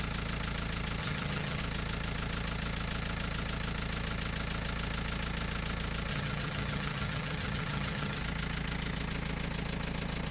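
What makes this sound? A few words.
diesel engine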